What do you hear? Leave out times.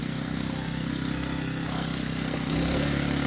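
Steady low hum of an engine or motor running.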